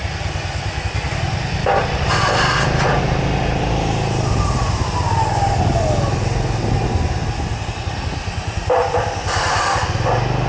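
Street traffic with engines running steadily, a few passing vehicles whose pitch falls as they go by, and two short harsh bursts of noise, about one and a half seconds in and again about eight and a half seconds in.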